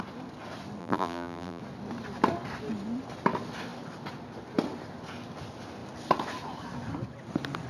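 Tennis balls being struck by rackets and bouncing on a hard court during a doubles rally: a string of sharp pops about every second and a half, then a few smaller, quicker knocks near the end.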